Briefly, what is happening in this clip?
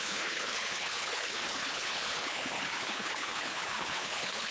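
Small waterfall spilling over rocks: a steady rush and splash of falling water.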